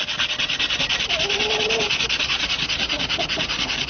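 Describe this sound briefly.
Fine sandpaper rubbed briskly back and forth over the steel blade of a Felco secateur, cleaning the dirt off the back of the blade.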